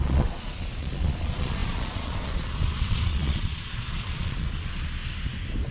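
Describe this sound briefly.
Car driving on a rain-soaked road: a steady low rumble of road and tyre noise.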